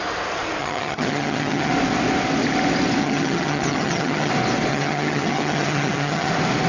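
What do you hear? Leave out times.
Steady outdoor background noise of open fields, with a faint steady hum and scattered faint high chirps.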